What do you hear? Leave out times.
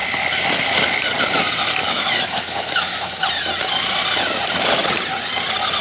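Trackmaster motorized toy train motor whirring steadily, with plastic clicks and knocks as the toy engines are handled and pushed along the track.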